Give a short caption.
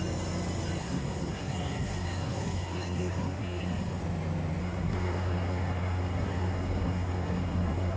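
MARC commuter train's diesel locomotive running with a steady low drone as the train slows and stands at the platform.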